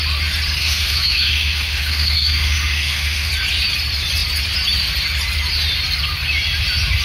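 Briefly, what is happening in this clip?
A dense spring chorus of many small animals calling at once, a steady mass of high chirps and short trills, over a low steady rumble.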